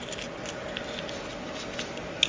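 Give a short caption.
Small metal keychain hardware, a chain and split ring, clinking as the acrylic keychain is handled. There are a couple of isolated clicks.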